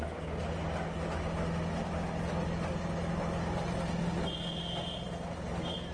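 Small diesel shunting locomotive's engine running with a steady low drone as it drives past and away. About four seconds in, a high steady tone sounds twice, first briefly and then longer.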